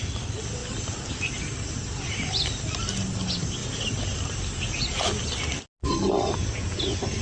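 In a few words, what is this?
spoon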